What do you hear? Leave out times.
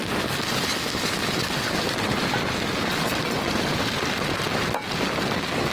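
Steady rain falling, an even continuous hiss.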